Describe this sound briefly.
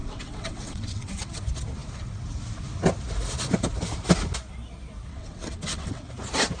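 Empty paperboard milk cartons being handled and set down on a table.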